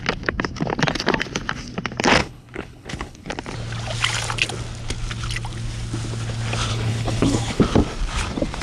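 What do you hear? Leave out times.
Water splashing and sloshing against the hull of a Hobie Adventure Island sailing kayak under way, with many sharp knocks and clatters.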